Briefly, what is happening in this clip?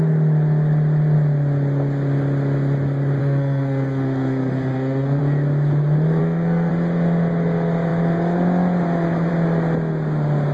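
Outboard jet motor running under way, steady and loud.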